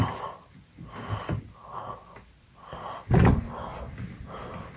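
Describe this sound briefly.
Handling of a door-panel switch inside a 1983 Chrysler New Yorker's cabin: soft rustling and small clicks.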